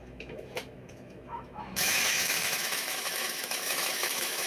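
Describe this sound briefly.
Electric arc welding on a steel angle-iron bracket: after a few light clicks.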